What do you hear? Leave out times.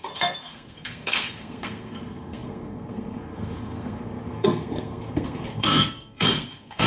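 Hammer striking a steel chisel to chip a hole through a concrete wall.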